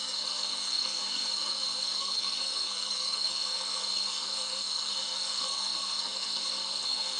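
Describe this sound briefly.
Metal lathe turning the rim of a large flywheel, the tool taking a light 0.025-inch cut. The machine runs steadily with a constant high whine over the cutting noise.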